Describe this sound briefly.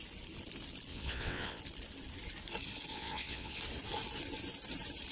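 Burger patties sizzling as they fry in hot fat in a cast-iron Dutch pot.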